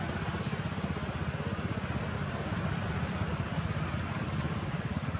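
Steady low engine rumble with a fast, even flutter.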